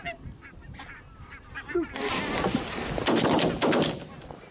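Barnacle geese honking as a flock comes in over the decoys. In the last two seconds come three loud shotgun shots, about half a second to a second apart.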